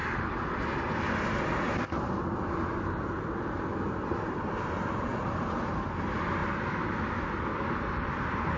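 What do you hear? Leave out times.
Steady outdoor rumble of road traffic and wind, swelling a few times as vehicles pass.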